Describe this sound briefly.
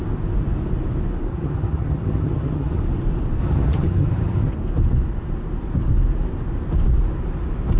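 Toyota Camry Hybrid on the move: a steady low rumble of road and tyre noise.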